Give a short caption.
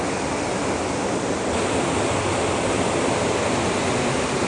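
Waterfall dropping down a rock face into a plunge pool: a steady, unbroken rush of falling water.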